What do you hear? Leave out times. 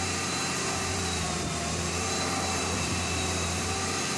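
Truck-mounted crane's engine running steadily.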